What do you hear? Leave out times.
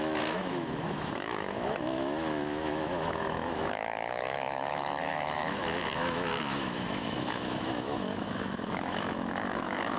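Dirt bike engine heard from on board, revving up and falling back again and again as the rider works through the gears on a motocross track.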